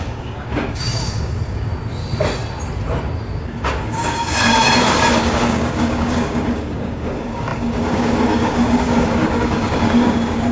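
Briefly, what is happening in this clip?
A passenger train's coach rolling slowly out of a station, heard from the open door.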